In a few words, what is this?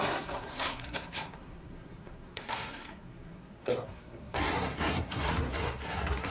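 scraping powder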